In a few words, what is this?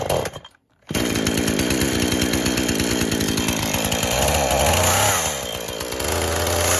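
chainsaw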